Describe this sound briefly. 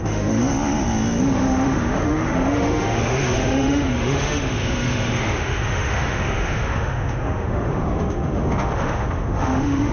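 Motocross bike engine running hard around a track, its pitch rising and falling again and again as the throttle is opened and closed through corners and straights, with heavy wind rushing over the camera microphone.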